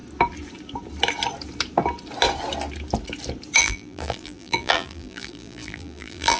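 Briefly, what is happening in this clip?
A metal spoon stirring and tossing soft, spice-coated vegan beef pieces in a glass bowl: soft scraping broken by about seven sharp, irregular clinks of spoon against glass.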